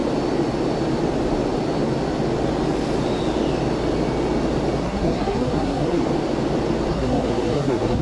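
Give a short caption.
Tokyo Metro 1000 series subway train pulling away from the platform.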